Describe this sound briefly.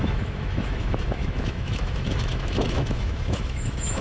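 4x4 vehicle driving slowly over a rough dirt track, its engine running steadily, with clunks and rattles from the body and load.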